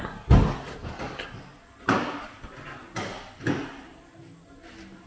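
A few separate knocks and clunks with some scuffing between, the loudest a deep thud about half a second in, then sharper knocks about two, three and three and a half seconds in.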